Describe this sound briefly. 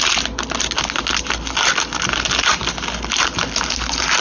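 Foil wrapper of an Upper Deck hockey card pack crinkling and tearing as it is opened by hand.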